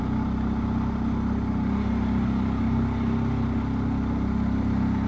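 BMW R1250 GS Adventure's boxer-twin engine running steadily at low speed, a steady low hum heard from on the bike.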